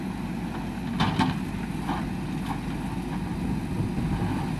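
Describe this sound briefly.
JCB 3DX backhoe loader's diesel engine running steadily while the backhoe arm works, with several short sharp clanks as the steel bucket pushes and rolls a concrete culvert pipe.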